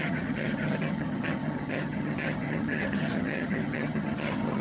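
Boxer dog panting in a quick, even rhythm of short breaths, about two a second.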